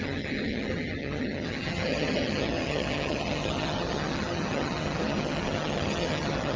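Steady mechanical drone of a running engine or machine, its tone changing about two seconds in.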